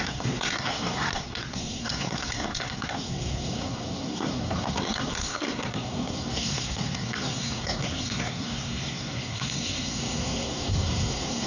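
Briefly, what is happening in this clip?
Metal hardware of a boat launching wheel set clinking and clicking as it is handled and fitted.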